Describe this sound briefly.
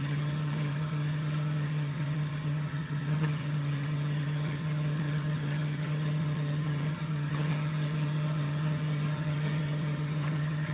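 Outboard motor of a small inflatable boat running at a steady speed under way, a constant drone.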